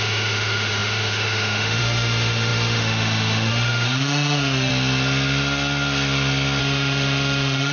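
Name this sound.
chainsaw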